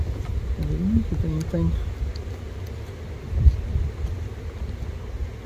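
Metal hive tool prying and scraping at a stuck honey frame in a beehive, with a sharp knock about three and a half seconds in. Bees buzz faintly over a low wind rumble, and a voice murmurs briefly about half a second in.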